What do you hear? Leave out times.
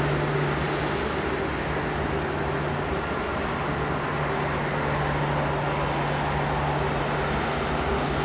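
The four Rolls-Royce Trent 500 turbofan engines of an Airbus A340-600 running as the airliner taxies past, a steady jet whine and rush.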